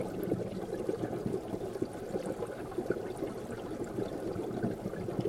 Lithuania, Utena, undersnow stream
a stream covered by snow
4 March 2013